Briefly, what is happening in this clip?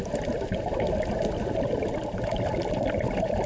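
Underwater sound on a shallow scuba dive, muffled through a camera's waterproof housing.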